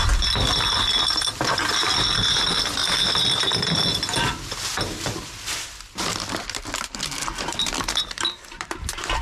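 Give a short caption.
Glass bottles and other containers clinking and clattering in quick, irregular knocks as they are rummaged through and handled.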